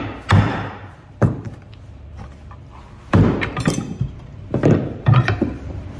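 Rubber mallet striking a wooden rocking-chair spindle to tap it out of its nailed joint: sharp single knocks about half a second to a second apart, the loudest about three and a half seconds in, then a few lighter knocks near the end.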